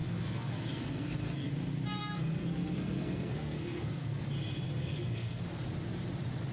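Steady low rumble of road traffic, with a short vehicle horn toot a little over one and a half seconds in.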